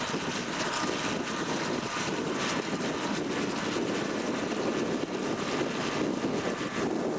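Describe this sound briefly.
Tractor diesel engine running steadily under load while pulling front and rear ploughs through the soil.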